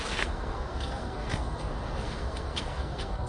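Footsteps and scuffs on a rocky creek bank, heard as a quick run of sharp clicks at the start and then irregular single clicks, over a steady low rumble.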